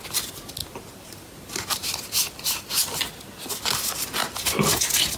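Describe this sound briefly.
A stack of Pokémon trading cards handled by hand, the cards sliding and flicking against each other in a run of light clicks and papery rustles.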